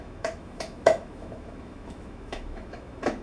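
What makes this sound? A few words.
furniture assembly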